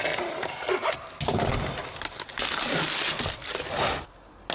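Shrink-wrap film on a blue plastic torque-wrench case being slit with a utility knife and torn off, a run of crackles, crinkles and clicks. It dies away about three-quarters of the way in, with one more sharp click after.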